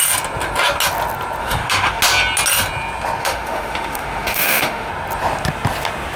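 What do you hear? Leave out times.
Steel plates and a MIG welding torch being handled on a steel welding table: a scattered series of short metallic clanks and clicks as the plates are set up for tack welding.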